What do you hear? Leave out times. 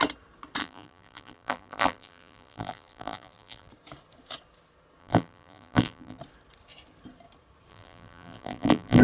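Ratcheting wrench clicking while it loosens nuts on a metal coffee-maker base.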